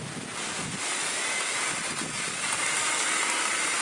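Small electric motor of a children's skipping-rope machine running, swinging a long arm and rope: a steady whir that grows about a second in, with a faint whine over it.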